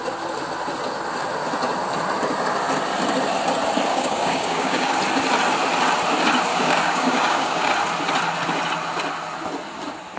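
LGB ICE garden-railway model train running with its onboard sound switched off, so only its mechanical running noise is heard: motors and wheels rattling on the track. It grows louder as the train passes close, about six seconds in, then fades away.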